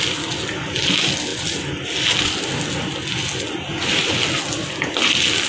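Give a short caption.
Bare hands kneading and squishing a moist mash of boiled potato, corn kernels, chopped onion and flours on a plate.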